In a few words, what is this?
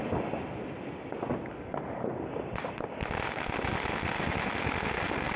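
firework fountain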